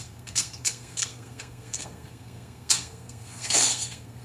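Poker chips clicking together as players handle them at the table: a run of sharp clicks, one louder click about three seconds in, then a short clatter near the end.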